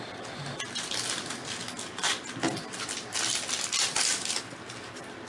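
Trading cards and a foil pack wrapper being handled, giving a run of short, dry rustles and crinkles, the loudest about three and a half seconds in.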